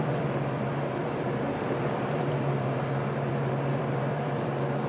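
Steady, loud machinery hum with a low, even tone, and faint light clicks as a drill bit is hand-tightened into the mill's drill chuck.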